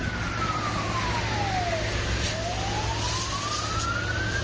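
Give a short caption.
Fire engine siren in a slow wail.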